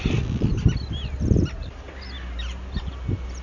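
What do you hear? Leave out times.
Common terns calling across a nesting colony: many short, harsh calls in overlapping strings throughout, over a low, gusty rumble.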